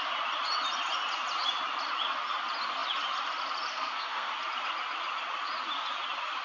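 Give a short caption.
Small songbirds chirping and singing in short, scattered phrases over a steady background hiss.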